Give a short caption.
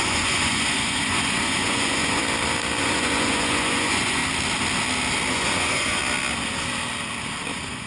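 Dirt bike engine running at a steady cruising speed with wind noise over the helmet camera.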